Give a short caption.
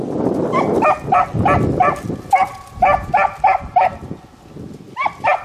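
A pack of beagles baying in rapid, overlapping calls as they work a rabbit's scent line, with a couple of brief lulls.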